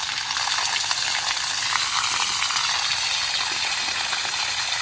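Steady stream of water from a garden hose splashing onto soil and leafy plants: an even hiss.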